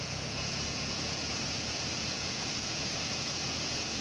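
Seven-fan 'missile type' paddy thresher running under load, blowing chopped straw out through its long delivery chute. It makes a steady machine drone under a constant hiss of rushing air and straw.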